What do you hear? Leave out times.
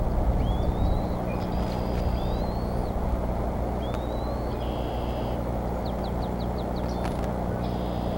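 Steady low electrical hum and rumble from the nest camera's audio.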